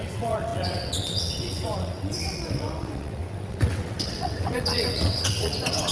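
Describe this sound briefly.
A basketball bouncing on a hardwood gym floor during live play, with scattered thumps, under the voices of players and spectators in a large, echoing gym.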